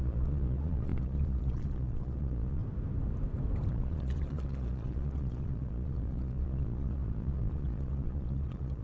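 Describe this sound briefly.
Steady low rumble of a small river cargo vessel's engine as it passes close by.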